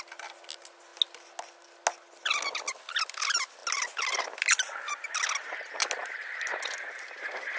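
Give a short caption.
Hand tools and engine parts clicking, clinking and scraping as hands work among the spark plugs and plug leads of a 1966 Hillman Imp's engine.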